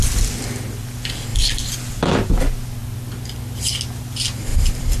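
A Swiss Army knife being handled, its tools and scales giving a few short sharp clicks, the loudest a little past two seconds in and near the end, over a faint steady low hum.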